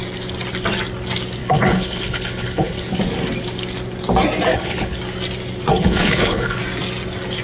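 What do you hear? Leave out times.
Wooden spoon stirring and turning fettuccine in cream sauce in an enameled cast-iron Le Creuset skillet, with irregular knocks and scrapes against the pan. A faint steady hum runs underneath.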